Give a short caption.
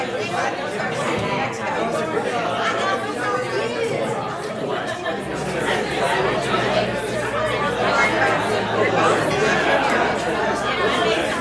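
Many people talking at once in a large hall, a steady overlapping chatter of voices with no single speaker standing out.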